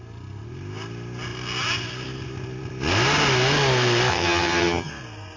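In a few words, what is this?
dirt bike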